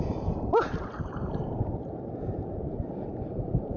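Steady rumble of wind on the microphone and moving water. Just under a second in comes one short, loud cry that rises in pitch.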